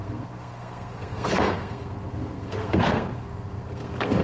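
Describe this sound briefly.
Karate techniques performed barehanded on a mat.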